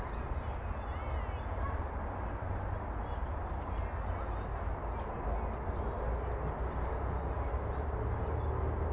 Roswell Rd, Marietta, GA, USA - East Cobb Park: Gazebo
The East Cobb Park recorded from the wooden gazebo by the parking lot. Children playing, people walking around the park, traffic sounds, etc. Recorded with the Tascam dr-100mkiii and a dead cat windscreen.
Georgia, United States of America, February 2020